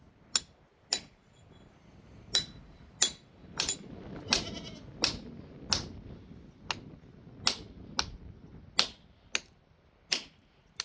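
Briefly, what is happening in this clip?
Sheep and goats bleating.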